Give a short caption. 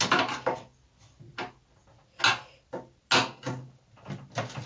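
Sheet metal and parts of a microwave oven being worked by gloved hands during teardown. There are sharp metallic clicks and knocks, and between them longer stretches of scraping and rattling as a steel panel is worked loose.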